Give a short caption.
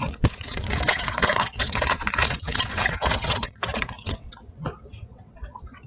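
Clear cellophane shrink wrap crinkling and crackling as it is peeled off a trading-card structure deck.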